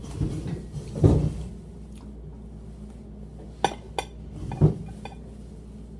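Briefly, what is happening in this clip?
A metal fork scraping and clinking against a dinner plate as food is cut and picked up.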